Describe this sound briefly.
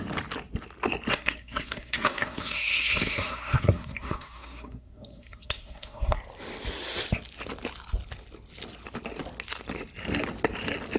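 Close-miked chewing of braised kimchi and rice.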